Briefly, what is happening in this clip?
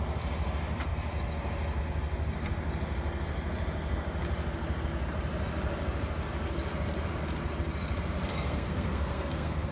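Caterpillar 545 skidder's diesel engine running steadily under load as the machine drags a turn of logs past.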